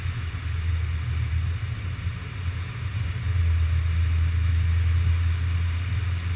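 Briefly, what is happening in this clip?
Car driving at speed, recorded from a camera mounted on the outside of the body: heavy wind rumble on the microphone over engine and road noise.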